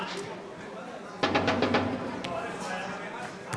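Indistinct background talk of people nearby. About a second in, a short, rapid rattle of sharp clicks is the loudest sound, followed by a few single clicks.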